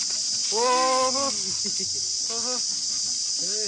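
Steady high-pitched chorus of insects. Three short pitched vocal sounds cut in: the loudest is drawn out for under a second, about a second in, and two briefer ones follow near the middle and near the end.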